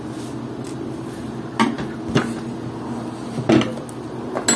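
Four light, irregular clicks from a steel watch case being handled and shifted on a cushion, the loudest a little past the middle, over a faint steady low hum.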